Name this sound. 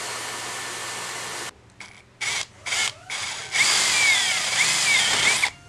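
drill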